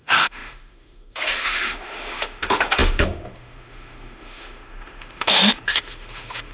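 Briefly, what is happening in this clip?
A run of kitchen sounds: a steel saucepan knocking on a glass-top stove.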